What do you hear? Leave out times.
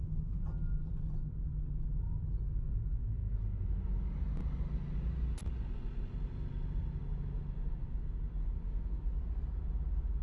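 Steady low rumble of road traffic while driving in city traffic.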